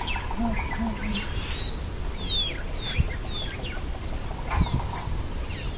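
Several wild birds calling in the bush, a mix of short chirps and quick sliding whistles, over a steady low rumble, with two soft low knocks in the middle.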